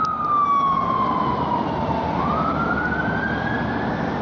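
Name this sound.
fire engine siren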